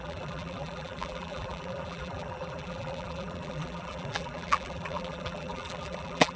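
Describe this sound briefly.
A dog chewing a hand-fed treat.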